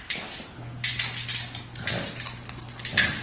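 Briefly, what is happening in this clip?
A pug and a Chihuahua play-wrestling: irregular breathy dog noises and scuffling.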